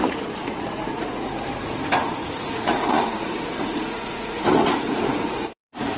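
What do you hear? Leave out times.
Kobelco excavator running steadily while loading dirt and stones into a steel dump-truck body.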